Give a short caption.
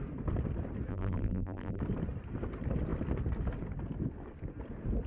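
Wind buffeting the microphone as a mountain bike rides fast along a dirt trail, with the tyres rolling on dirt and the bike rattling and knocking over bumps.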